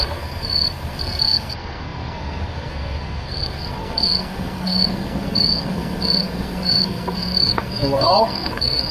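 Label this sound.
cricket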